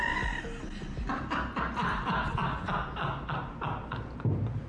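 A man laughing heartily in a long run of quick 'ha' bursts, about four a second, after a brief high-pitched vocal cry at the very start.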